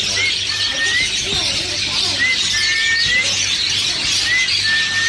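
Many small caged birds chirping and twittering together, with a thin, slightly rising whistle that repeats about every two seconds.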